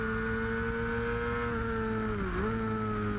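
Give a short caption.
Onboard sound of a 750 superbike racing motorcycle's engine at high revs, rising and falling with the throttle through corners.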